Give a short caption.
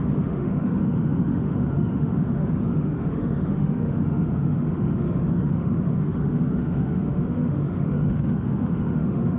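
A car driving along at steady speed, with a continuous low rumble of engine and tyre noise.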